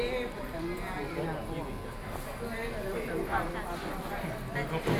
瑞芳火車站, New Taipei City - On the platform
New Taipei City, Taiwan, 13 November 2012, 13:10